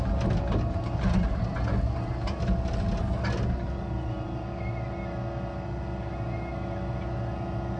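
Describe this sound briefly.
Excavator's diesel engine running steadily under hydraulic load while digging a ditch, its pitch shifting slightly a few times.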